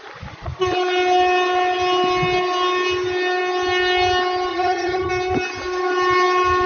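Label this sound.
train horn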